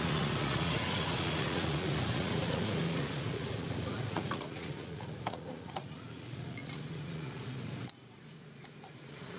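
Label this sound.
flywheel puller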